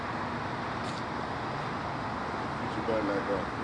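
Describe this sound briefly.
Road traffic.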